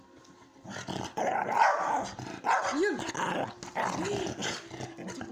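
Dog growling and barking in a play scuffle, starting about a second in, with a couple of short rising-and-falling yelps: the dog is defending a woman against a man's mock attack.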